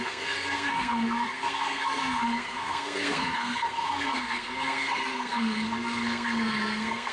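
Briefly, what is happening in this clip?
Countertop blender motor running on a frozen berry smoothie.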